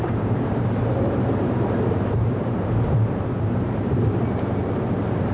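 Steady low rumble of room noise in a large conference hall, with no distinct events.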